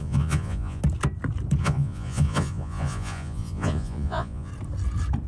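Small fishing boat on open water: a steady low rumble with irregular knocks and slaps, thick in the first few seconds and thinning out later.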